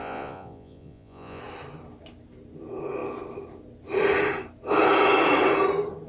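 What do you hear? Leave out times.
A man breathing heavily through an open mouth: a series of about six audible breaths, getting louder, the last two the loudest.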